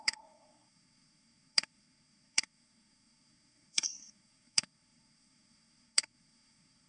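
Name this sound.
computer mouse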